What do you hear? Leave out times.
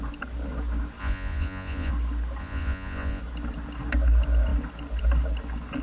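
Wind buffeting the microphone as a small wooden sailing dinghy moves under sail, with water gurgling and lapping along its hull.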